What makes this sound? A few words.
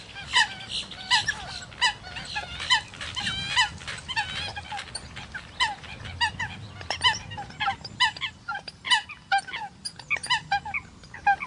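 coot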